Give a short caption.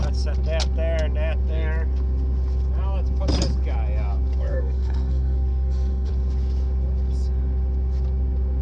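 Engine running steadily with a low, even drone.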